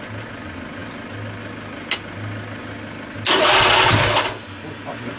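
Vincent motorcycle engine being kicked over in a start attempt: about three and a half seconds in it gives one loud burst lasting about a second, then dies away without catching.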